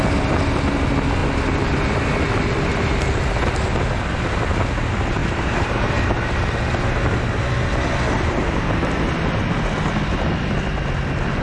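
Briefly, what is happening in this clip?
PGO Tigra 150 scooter's single-cylinder engine running at cruising speed, heard from the rider's seat under heavy wind noise on the microphone. Its pitch wavers up and down a little as the throttle changes.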